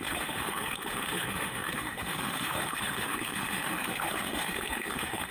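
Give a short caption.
A scuba diver breathing through a regulator underwater.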